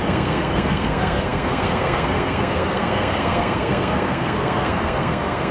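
Container freight train's flat wagons rolling past on the rails, a steady noise of wheels on track that eases slightly near the end as the last wagons draw away.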